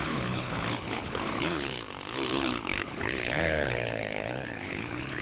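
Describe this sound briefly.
Motocross dirt bike engine being ridden hard, its pitch rising and falling again and again as the throttle is opened and closed.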